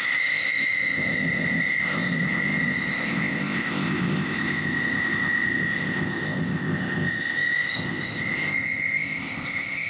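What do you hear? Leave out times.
Turbomeca jet turbine in a Daihatsu Mira jet car running, with a loud steady high whine over a deep roar.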